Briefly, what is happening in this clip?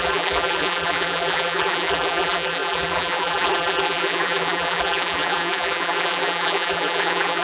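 Creek water rushing steadily over rocks in a small riffle.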